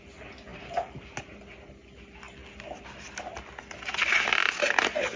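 A few light clicks of a book being handled, then a rustle of paper about three and a half seconds in as a picture-book page is turned.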